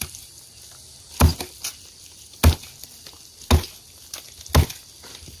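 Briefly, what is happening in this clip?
A hatchet chopping into a bamboo stump.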